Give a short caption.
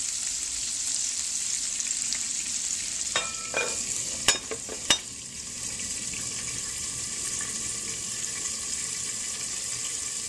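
Flour-coated chicken pieces sizzling steadily in hot olive oil in a frying pan.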